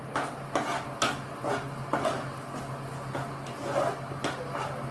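Steel ladle scraping and clinking against a steel pan while stirring a thick curry masala paste, in irregular strokes about twice a second.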